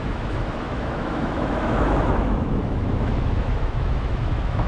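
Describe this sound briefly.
Road traffic passing on the road beside the path.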